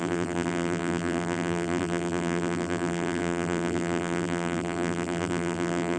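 Steady low whirring drone with the soft noise of stirring as a wooden spatula turns chicken gizzards and liver in thick chili sauce in a nonstick wok.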